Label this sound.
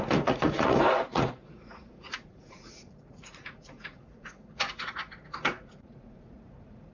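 computer tower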